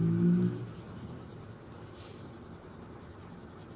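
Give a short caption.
Pencil lead scratching and rubbing on drawing paper in quick, fine shading strokes.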